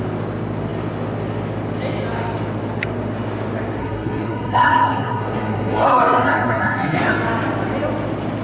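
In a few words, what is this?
dog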